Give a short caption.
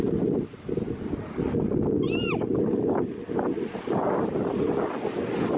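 Wind buffeting the microphone in a steady rumble.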